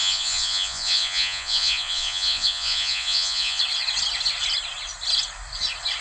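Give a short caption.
Small birds chirping and singing continuously over a faint steady hiss.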